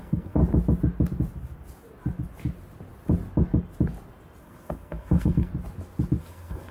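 A spatula knocking against the sides of a plastic tub while stirring a thick glue and shaving-cream slime mixture: three bunches of quick knocks, several a second, with short pauses between.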